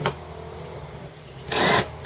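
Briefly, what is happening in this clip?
Power drill boring out a hole in a cast aluminium base for a milling-machine bed. A few short trigger blips come first.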